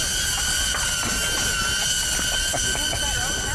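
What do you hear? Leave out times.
Hover X1 palm-sized drone flying nearby, its propellers giving a steady high-pitched whine with several overtones while it follows its subject.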